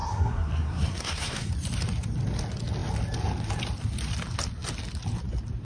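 Dry fallen leaves rustling and crackling as hands push through them, with a steady low rumble of wind on the microphone.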